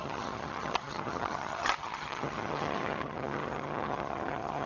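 Ice hockey skates scraping and carving on the ice, heard close up from a helmet-worn camera, with sharp stick-and-puck clacks about a quarter second, one second and one and a half seconds in.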